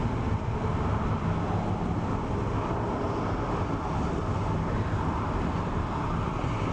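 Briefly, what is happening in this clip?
Steady road noise of a car driving in slow, dense highway traffic, heard from inside the cabin: a low rumble of tyres and engine, with a couple of brief clicks.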